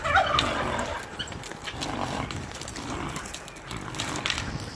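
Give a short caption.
Donkeys running and playing in a pasture, with short grunting animal sounds, several sharp clicks and a steady low rumble of wind on the microphone.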